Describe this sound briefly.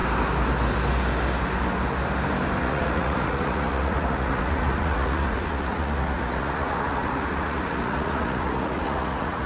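City road traffic: vehicles passing with steady tyre and engine noise and a low engine drone underneath.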